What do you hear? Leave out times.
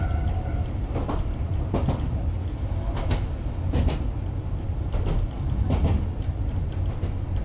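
Isumi 200-series diesel railbus running, heard from inside the car.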